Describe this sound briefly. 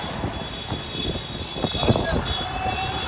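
Street traffic noise from a slow-moving line of cars.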